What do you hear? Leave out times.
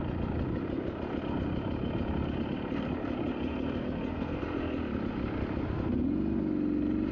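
Two-stroke dirt bike engine revving up and down with the throttle as the bike is ridden, the pitch rising and falling again and again.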